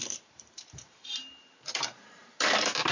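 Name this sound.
model car handling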